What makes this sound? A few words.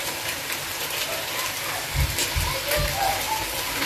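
hiss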